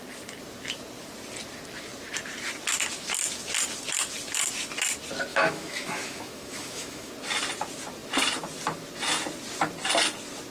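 Wrench tightening the cylinder nuts on a Yamaha SRX600 engine under overhaul, making sharp metallic clicks about three a second for a couple of seconds, then one louder knock and a scattering of lighter clicks.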